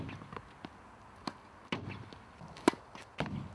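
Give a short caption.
Tennis ball rallied against a PROflex tennis backboard.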